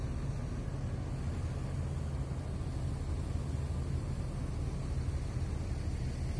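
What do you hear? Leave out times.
Diesel engines of parked intercity coaches idling together: a steady low rumble with a constant hiss over it.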